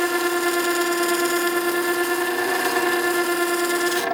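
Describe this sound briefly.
Makita 9820 electric water-stone sharpener running with a steady hum while a chisel's bevel is ground freehand on its turning wheel. The tone shifts abruptly a few times.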